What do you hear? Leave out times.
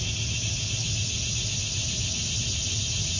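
Steady outdoor background noise: an even high hiss over a low rumble.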